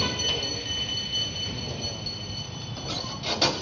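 Steady rumble of an idling delivery truck engine, with a few short knocks near the start and again near the end as a mattress is handled at the back of the truck's cargo box.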